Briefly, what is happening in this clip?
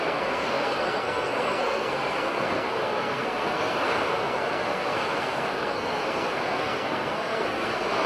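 Ocean surf breaking and washing over rocks in a rocky cove: a steady rush of water with slight swells as the waves come in.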